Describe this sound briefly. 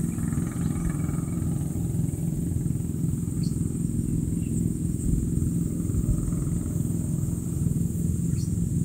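Wind buffeting the microphone: a low, uneven rumble, with a steady high-pitched insect drone above it.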